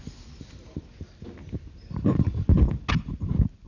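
A run of low thumps and knocks, loudest in the second half, with a sharp click about three seconds in.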